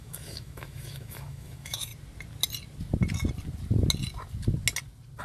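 Eating sounds: a metal spoon clinking against a dish, with several sharp clinks in the second half, and a person biting and chewing fish with raw water mimosa stems.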